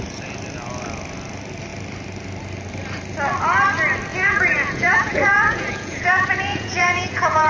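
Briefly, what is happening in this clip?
Indistinct voices in several short bursts, with no words that can be made out.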